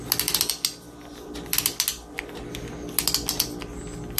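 Ratchet mechanism of a NoCry stubby ratcheting screwdriver clicking as the handle is turned back and forth, in four quick runs of about five or six clicks each.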